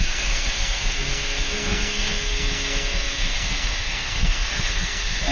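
Steady rushing hiss of a tall waterfall, its water pouring over the lip of the cliff, with wind buffeting the microphone in low thumps.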